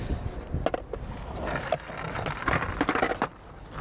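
Skateboard wheels rolling over concrete, with a cluster of sharp clacks about three seconds in as the board slips out and the novice rider falls.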